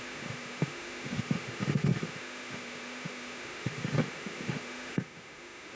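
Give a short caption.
Steady electrical hum of several tones on a live microphone and PA line, with soft low thumps scattered through it, typical of a handheld microphone being carried.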